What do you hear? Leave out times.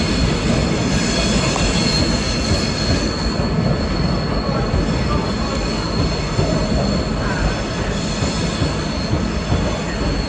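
Train wheels squealing steadily against the rails, a high thin squeal over the low rumble of the moving train.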